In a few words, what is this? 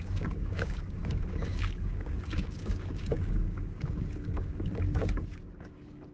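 motorboat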